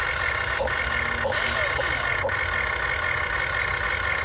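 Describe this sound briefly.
Huina 1592 RC excavator's electric motors and gearboxes whining steadily as the boom, stick and bucket dig into the dirt, with a few short clicks and brief shifts in pitch as the arm moves.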